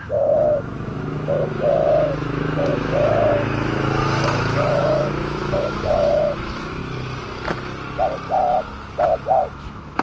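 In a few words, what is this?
dove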